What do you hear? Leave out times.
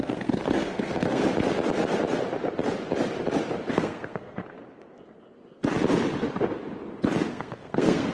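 A firework cake (a 259-shot, 30 mm compound battery) firing.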